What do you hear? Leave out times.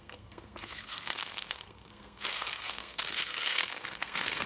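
Chewing and crunching of crispy fried food, a run of small crisp clicks.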